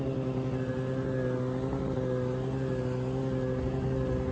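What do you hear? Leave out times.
Snowmobile engine running at a steady speed while being ridden, its pitch holding nearly constant throughout.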